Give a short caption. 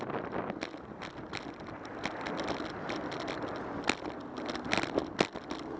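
Steady city traffic and road noise heard from a camera mounted on a moving bicycle.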